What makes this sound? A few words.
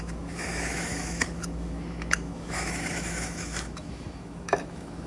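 craft knife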